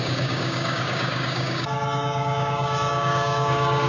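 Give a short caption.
Diesel-electric freight locomotive engines running as trains pass.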